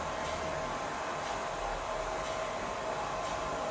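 Steady whirring fan noise with a few faint steady tones, under a few faint strokes of a marker on a whiteboard.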